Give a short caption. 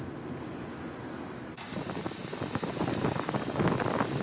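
Driving noise from inside a moving vehicle.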